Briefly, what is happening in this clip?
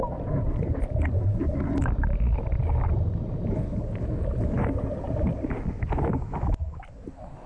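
Water sloshing and gurgling against a camera dipped at and below the water's surface, a muffled underwater rumble with scattered knocks and splashes.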